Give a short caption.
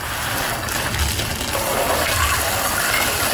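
Water from a garden hose spraying onto a plastic television cabinet.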